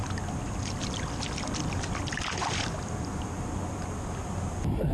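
Water lapping and sloshing against the hull of a boat under a steady low rumble, with small splashes between about one and three seconds in. The character of the sound changes abruptly near the end.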